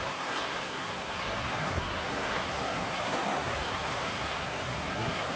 Cape D’Aguilar, Cape D’Aguilar Rd, Shek O, Hong Kong - Cape D’Aguilar
Cape D'Aguilar is a cape on southeastern Hong Kong Island. It is named after Major-General George Charles D'Aguilar. You can listen to the seashores hitting the rocks at the cape.
鶴咀是香港島東南端的一個海角，其命名取自曾任駐港英軍總司令和香港第一任副總督的德己立爵士（Sir George Charles D'Aguilar）。你可以聽到海浪持續拍打岩石的聲音。
#Waves, #Seashores, #Ocean, #Sea, #Water